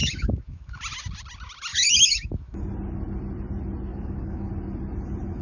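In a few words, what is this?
otter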